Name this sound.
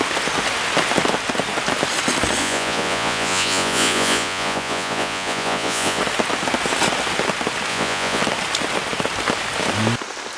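rain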